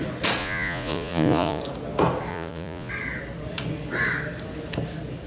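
A heavy fish knife chopping through skipjack tuna into the cutting block, about six sharp strikes, while crows caw several short times.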